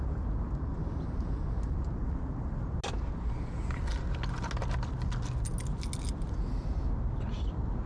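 Small clicks and light rattles of carp rig tackle being handled over a plastic rig box, coming in a quick cluster about two and a half to six seconds in, over a steady low rumble.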